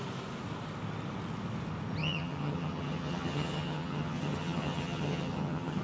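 Steady wind and water noise, with one short rising-and-falling bird call about two seconds in.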